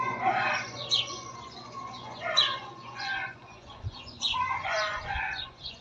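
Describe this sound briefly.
Domestic chickens calling, with a rooster crowing among them.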